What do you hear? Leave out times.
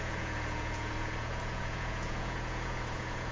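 An engine idling steadily.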